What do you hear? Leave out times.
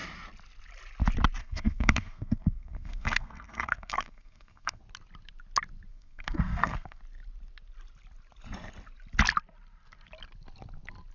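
Underwater noise.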